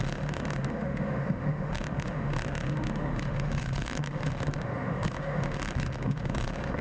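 Roomba 770 robot vacuum running over a tile floor: a steady whir from its vacuum motor and brushes, with scattered sharp clicks and knocks. Near the end the motors begin to wind down with a falling pitch as the robot stops.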